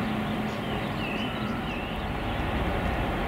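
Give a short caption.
Class 66 diesel locomotive's two-stroke V12 engine running with a steady low drone as it hauls a freight train of hopper wagons, heard from a distance. Birds chirp briefly throughout.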